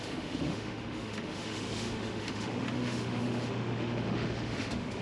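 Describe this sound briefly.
Toyota 4Runner engine running steadily at low speed as the truck crawls over wet rock, heard from inside the cab, with scattered light ticks of rain on the body.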